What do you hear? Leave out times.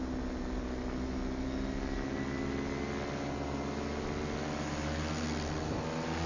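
Paramotor's two-stroke engine and propeller running at steady power.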